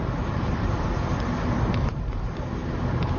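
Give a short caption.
Road noise heard from inside a moving vehicle.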